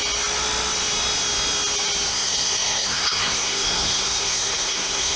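Klutch surface conditioning tool running steadily with an even motor whine, its abrasive drum held against a steel plate to strip mill scale.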